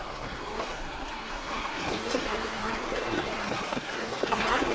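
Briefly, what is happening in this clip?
Small sea waves washing onto a pebble shore.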